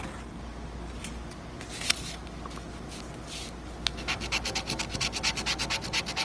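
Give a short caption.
A coin scratching the coating off a paper scratch-off lottery ticket in rapid, even strokes.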